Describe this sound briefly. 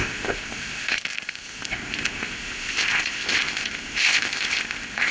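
Volvo Ocean 65 racing yacht under sail heard from on deck.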